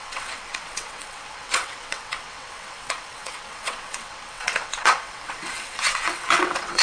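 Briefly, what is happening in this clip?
A plastic laptop battery case being pried open along its glued seam with a small flat screwdriver.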